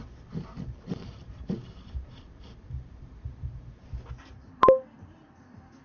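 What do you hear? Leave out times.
Handling noises from a small Canon PowerShot V10 vlog camera being touched and moved on a table: a run of light knocks and rustles over a low hum.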